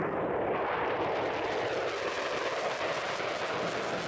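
F/A-18-family twin-engine fighter jet flying by, a loud, steady rush of jet engine noise.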